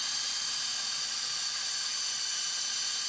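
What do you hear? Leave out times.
Power drill driving screws.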